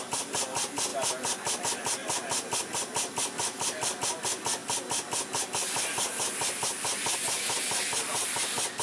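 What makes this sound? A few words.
industrial machinery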